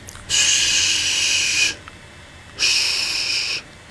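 A person's two long breaths close to the microphone, the first about a second and a half long, the second about a second, with a short gap between.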